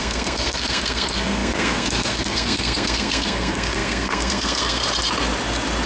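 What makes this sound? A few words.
plastic handling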